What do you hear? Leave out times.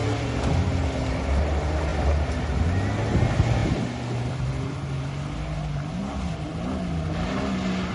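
4x4 truck engine revving, climbing and easing off as the truck slides through mud.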